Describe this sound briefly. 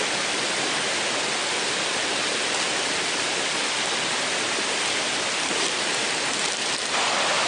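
Mountain stream rushing steadily.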